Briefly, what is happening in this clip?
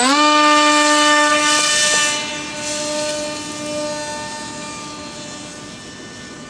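Motor and propeller of a radio-controlled Depron flying-wing model plane.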